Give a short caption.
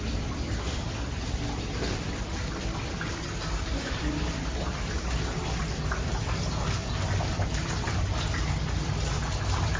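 Decorative spa fountain: water trickling and splashing steadily into a shallow basin, with a steady low hum underneath.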